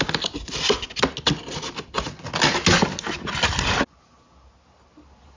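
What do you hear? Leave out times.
Product packaging being torn open and handled.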